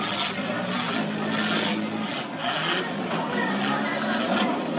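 Demolition derby cars' engines running and revving, pitch rising and falling, as the wrecked cars push against one another in a pile-up, with crowd voices mixed in.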